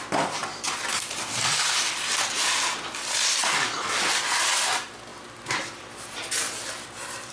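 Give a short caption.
Single-edge razor blade scraping and trimming excess fiberglass cloth and resin off the edge of a glassed wood-sheeted panel, in short, irregular scraping strokes with small clicks.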